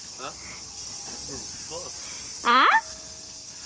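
Steady high-pitched insect chorus, with a few faint voices and one short, loud shout from a person a little under three seconds in.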